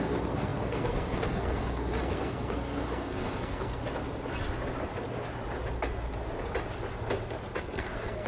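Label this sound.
train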